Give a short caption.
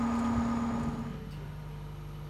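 Mobile crane's diesel engine running steadily under load.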